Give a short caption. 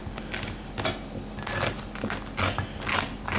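Table knife sawing through a toasted bagel on a plate.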